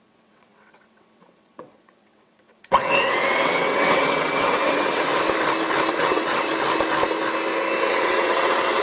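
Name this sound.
hand mixer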